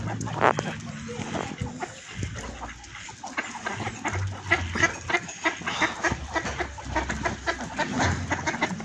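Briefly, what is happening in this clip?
A flock of mallard ducks quacking and chattering as they feed, with many short, overlapping calls.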